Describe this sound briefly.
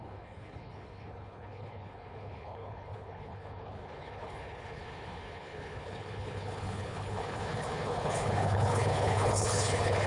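Mainline diesel locomotive hauling a railtour train approaches.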